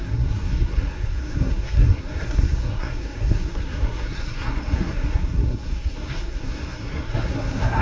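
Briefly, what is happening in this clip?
Rumbling wind buffeting the camera microphone, together with the clatter of a mountain bike rolling fast down a bumpy dirt singletrack.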